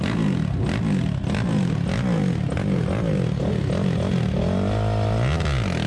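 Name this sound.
ATV engine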